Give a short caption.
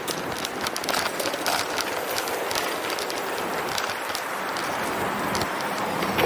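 Street noise from a moving bicycle: a steady hiss of wind and tyres with many small clicks and rattles.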